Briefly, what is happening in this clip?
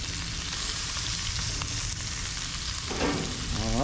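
Frog legs frying in hot butter and oil on a grill, a steady sizzle.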